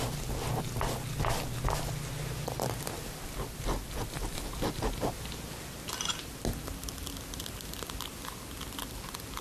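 Silicone pastry brush dabbing and brushing coffee syrup onto a soft chocolate sponge cake layer: soft, moist crackles and small taps. A single sharp click comes about two-thirds of the way in. After it the sound turns quieter, with only sparse faint ticks, while thick mascarpone cream is poured into the metal mousse ring.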